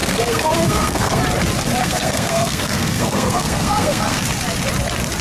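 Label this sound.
bonfire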